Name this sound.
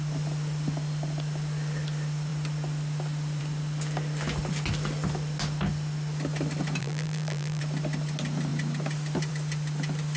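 hum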